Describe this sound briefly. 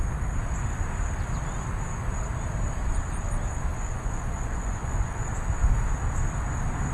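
Steady low wind rumble on the microphone, with insects trilling continuously in a high, finely pulsing tone.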